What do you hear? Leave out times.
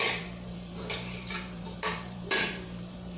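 A utensil clicking and scraping against the inside of a pressure cooker pot as food is lifted out: about eight sharp, irregular taps.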